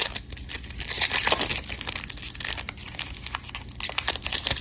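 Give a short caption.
A foil wrapper of a 2021 Topps Big League Baseball card pack being torn open and crinkled by hand: a continuous run of sharp crackling and tearing.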